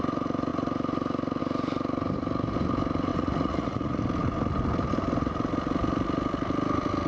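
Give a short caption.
Dirt bike engine running steadily as it is ridden along, heard from a helmet-mounted camera.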